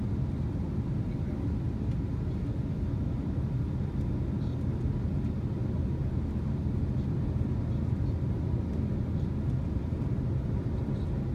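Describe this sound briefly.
Airbus airliner cabin noise in flight: a steady low rumble of engines and airflow heard from inside the cabin, with a faint steady hum above it.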